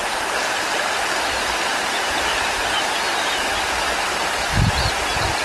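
Steady rushing of flowing water, with a brief low rumble about four and a half seconds in.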